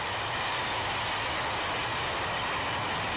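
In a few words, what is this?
freight train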